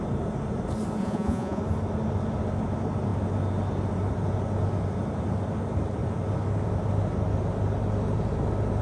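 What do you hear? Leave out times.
Inside a moving lorry's cab: the diesel engine running steadily under way, with tyre and road noise.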